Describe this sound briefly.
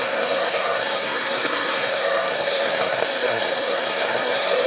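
Handheld hairdryer blowing steadily over wet acrylic paint on a canvas, pushing the base colours across it in a Dutch pour.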